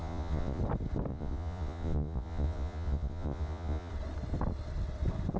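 Wind rumbling and buffeting on the microphone over steady road-vehicle noise, with a faint steady hum underneath.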